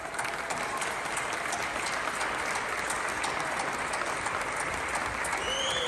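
Large crowd applauding, dense steady clapping.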